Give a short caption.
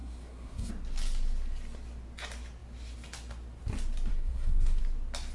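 Trading cards being handled and sorted.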